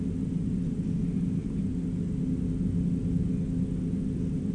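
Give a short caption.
Steady low hum and rumble of a running machine, even in level throughout, with a few fixed low pitches in it.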